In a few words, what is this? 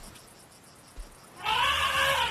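elephant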